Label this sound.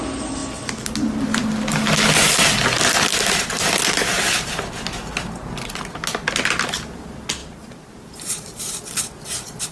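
frying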